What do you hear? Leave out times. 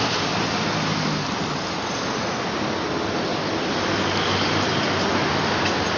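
Steady rush of road traffic.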